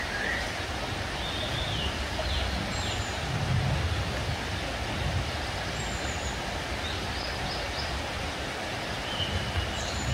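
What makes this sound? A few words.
bird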